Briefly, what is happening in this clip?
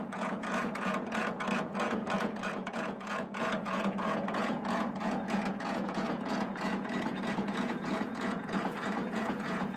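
McCormick-Deering 10-inch Type D feed grinder and its flat-belt drive from a steam engine, running with a rapid, even mechanical clatter.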